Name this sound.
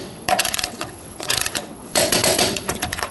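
ratchet wrench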